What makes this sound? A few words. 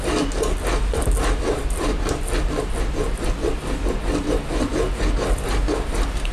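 metal rubbing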